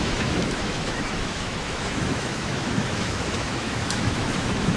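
Ocean surf: a steady rushing wash of breaking waves.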